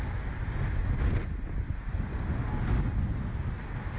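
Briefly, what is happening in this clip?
Wind buffeting the microphone of a camera mounted on a slingshot ride's open seat, a steady low noise that rises and falls slightly.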